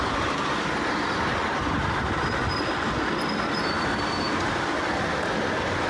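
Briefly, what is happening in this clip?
Ride-on miniature train rolling along a small-gauge track, heard from aboard: a steady rumble of wheels on the rails with frequent clicks over the rail joints.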